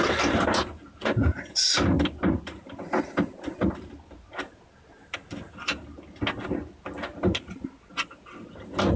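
Plastic wire connectors and the plastic housing of a washing machine's control circuit board being handled: irregular clicks, knocks and rustling, with louder clatters near the start, about one and a half seconds in and near the end.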